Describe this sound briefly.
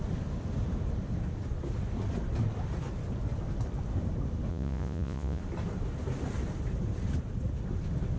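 Steady surf washing against jetty rocks, with wind rumbling on the microphone.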